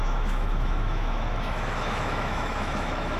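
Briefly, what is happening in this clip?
Mack truck's MP8 diesel engine, a 13-litre inline-six, idling steadily after being started without its instrument cluster fitted.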